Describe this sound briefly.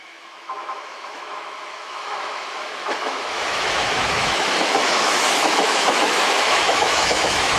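Sanyo Electric Railway 5000-series six-car electric train approaching and passing close by, its wheels clacking over the rail joints.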